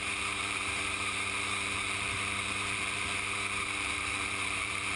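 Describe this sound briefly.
Gyroplane's engine and pusher propeller running steadily at cruise, heard from on board: a loud, unchanging drone.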